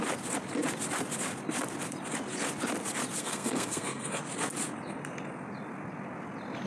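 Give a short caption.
Stiff-bristled push broom scrubbing a wet cloth against a flat panel: quick brushing strokes in bursts, with short pauses between them.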